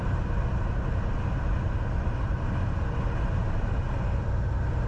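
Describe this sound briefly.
Semi truck driving at steady speed: a constant low engine and road rumble with a few steady humming tones over it.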